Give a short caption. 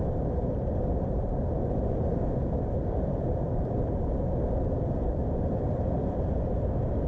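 DAF XF 106 truck with its 10.8-litre, 440 hp engine, driving on the highway: a steady low rumble of engine and road noise heard from the cab, with no change through the stretch.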